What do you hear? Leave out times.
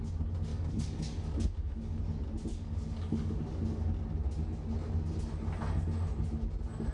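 1960s KONE high-rise traction elevator, modernized by WPM, running in its shaft: a steady low rumble and hum heard from inside the car.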